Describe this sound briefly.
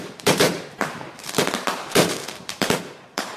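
Garden fireworks going off in quick succession: many sharp bangs and crackles.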